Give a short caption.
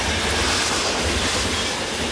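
A train running on rails.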